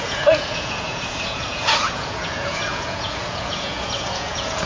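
Outdoor park background with birds calling: faint short chirps throughout, a loud short call about half a second in and a weaker sharp one near two seconds.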